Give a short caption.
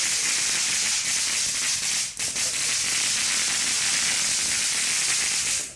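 Ground fountain firework spraying sparks.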